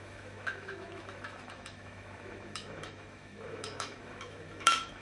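Ice clinking in a glass of iced coffee: scattered light clicks, each with a short glassy ring, the loudest near the end.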